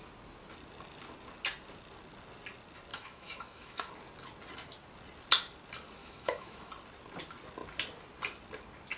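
Irregular sharp clicks and small crackles from eating and handling crisp hard taco shells, with one louder crack about five and a half seconds in.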